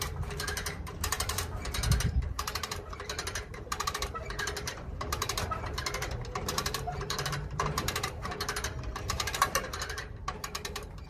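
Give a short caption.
Steel Core cable come-along hand winch being cranked under load.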